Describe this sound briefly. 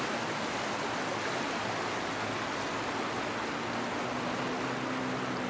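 Fast mountain river rushing over a rocky bed in shallow rapids: a steady, dense rush of water.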